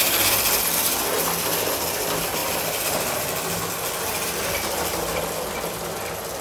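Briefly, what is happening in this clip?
Meccano 1a clockwork motor whirring steadily as it drives a Meccano 0-8-0 locomotive around O gauge track.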